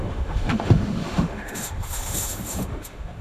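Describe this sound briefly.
Wind buffeting the microphone and water slapping the hull of a drifting fishing boat, with irregular sharp knocks and clicks from handling the rod and reel while a big fish is reeled up.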